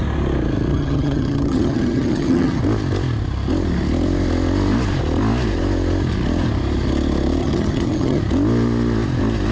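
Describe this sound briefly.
Off-road dirt bike engine heard close up from the riding bike, running continuously while the throttle opens and closes, its pitch rising and falling several times over rough trail.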